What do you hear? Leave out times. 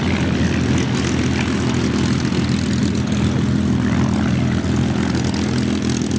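Merlin V12 piston engines of P-51D Mustang and Hispano Buchon fighters running steadily at low power as the aircraft taxi past.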